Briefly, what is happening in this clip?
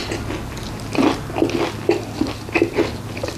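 Chewing a mouthful of crispy Korean fried chicken, the crisp batter coating crunching in many short, irregular crackles.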